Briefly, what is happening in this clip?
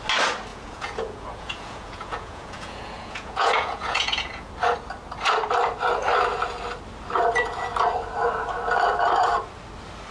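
Socket ratchet wrench clicking in quick runs as nuts are undone on the cylinder head of a Lister LR1 diesel engine.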